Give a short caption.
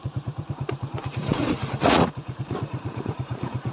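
Honda motorcycle's single-cylinder engine idling with an even, rapid putter.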